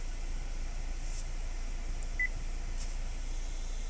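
Steady low hum inside a Hyundai Creta's cabin, from the idling engine and the climate-control air-conditioning, with one short high beep about two and a half seconds in.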